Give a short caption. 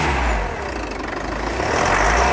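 Mitsubishi Triton's DI-D turbo-diesel engine being started.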